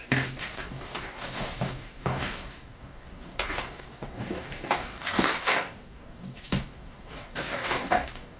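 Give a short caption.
Foil-wrapped trading card packs crinkling and a cardboard hobby box being opened and handled, as a string of irregular short rustles.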